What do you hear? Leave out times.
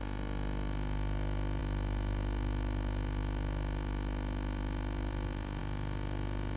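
A steady drone of many held tones from low to high, unchanging in loudness.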